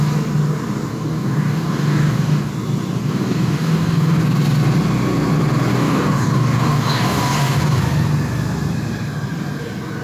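Steady low motor rumble, like background traffic or an engine, swelling in the middle, with a faint falling whine near the end.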